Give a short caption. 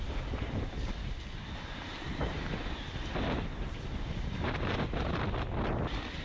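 Wind buffeting the camera microphone over the rumble and rattle of an electric mountain bike riding a rough, stony track.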